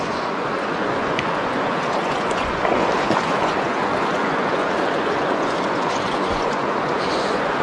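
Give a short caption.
Shallow mountain trout stream rushing over rocks in a riffle close by, a steady broad wash of water with a few small knocks.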